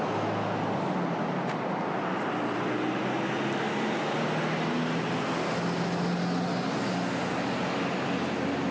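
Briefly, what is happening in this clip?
Steady road traffic noise with the low hum of a large vehicle's engine running.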